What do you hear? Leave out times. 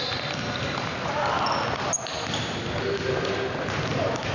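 Many voices chattering in a large gym, with basketballs bouncing on the hardwood court throughout.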